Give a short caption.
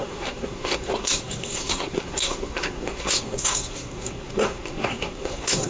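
Close-up eating of a chicken leg: biting, tearing and chewing the meat.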